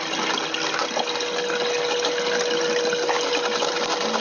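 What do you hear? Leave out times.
Steady rush of running water over a steady hum, as from a recirculating deep water culture hydroponic system with its pump running, with scattered clicks and light knocks from plastic tubing and fittings being handled.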